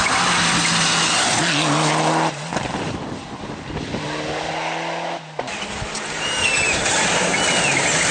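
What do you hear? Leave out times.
Rally cars at full throttle on a special stage, several passes cut one after another.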